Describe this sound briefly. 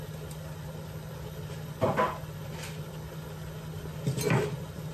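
Cheese being grated on a stainless steel box grater.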